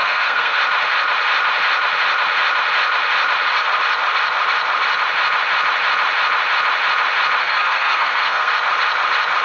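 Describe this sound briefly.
H0-scale model steam locomotive running on rolling-road rollers, giving a loud, steady, fast rattle.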